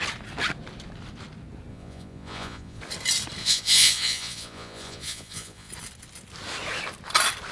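Thin metal parts of a small folding stainless-steel fire pit clinking and scraping as it is unpacked and its frame is handled, with rustling of dry leaves underneath. The loudest clatter comes about halfway through and again near the end.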